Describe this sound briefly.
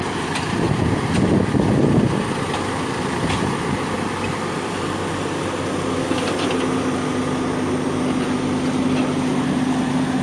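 Diesel engines of backhoe loaders running steadily while one breaks down a brick building.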